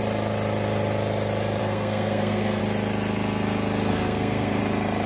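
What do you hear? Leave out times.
Engine on the water cart running steadily at one even speed, a constant hum with no change in pitch.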